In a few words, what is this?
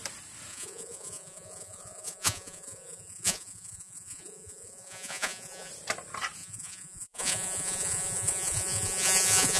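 machete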